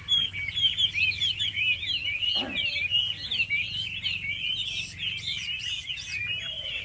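Chinese hwamei (họa mi) singing a long, unbroken run of fast, varied whistled phrases.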